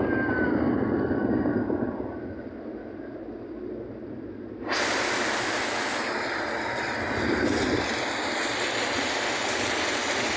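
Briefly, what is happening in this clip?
Heavy rain and rushing floodwater: a steady hiss of water.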